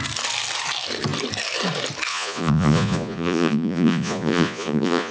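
Close, loud crunching and chewing of crispy deep-fried pork intestine chicharon, with many sharp crackling bites in quick succession.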